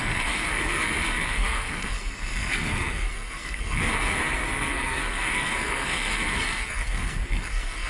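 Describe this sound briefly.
Wind buffeting the microphone and water rushing and hissing past the hull of a Musto Skiff sailing dinghy under way.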